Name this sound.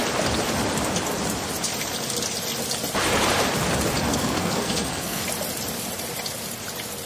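thunderstorm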